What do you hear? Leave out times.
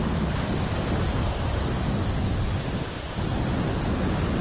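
Steady wind buffeting the microphone, with small waves washing up on a sandy beach.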